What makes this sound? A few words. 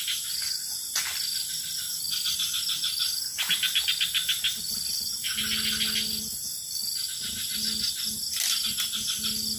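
insects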